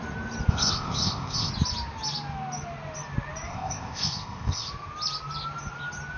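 Fire truck siren in a slow wail: its pitch falls for about three seconds, then rises again to the top. Rapid high chirps repeat over it, about three a second.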